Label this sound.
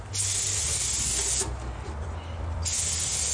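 aerosol spray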